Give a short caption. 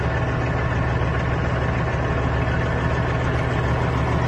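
Diesel engine of a semi truck pulling a loaded dump trailer, heard from the cab.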